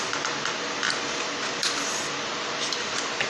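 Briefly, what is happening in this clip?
Light clicks and taps of a small plastic RC car chassis being handled and worked apart by hand, scattered irregularly, with a few sharper clicks among them.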